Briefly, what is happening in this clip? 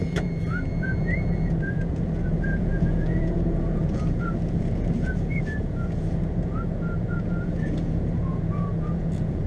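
Lorry's diesel engine idling steadily, heard from the cab. Over it, someone whistles a tune in short notes that hop up and down.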